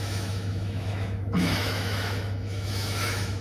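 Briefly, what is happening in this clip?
A man's forceful exhalations of exertion during dumbbell reps.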